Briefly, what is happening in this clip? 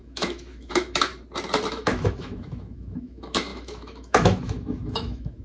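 Cooked potato chunks being spooned through a red plastic canning funnel into a glass jar: irregular clinks and knocks of the spoon against funnel and jar, with potato pieces dropping in.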